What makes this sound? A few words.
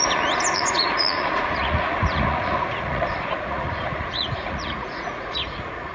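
electric train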